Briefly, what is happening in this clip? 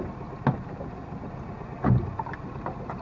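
Small open fishing boat rocking on a choppy sea: irregular knocks and slaps, about a dozen, some sharp and loud, over a steady low hum.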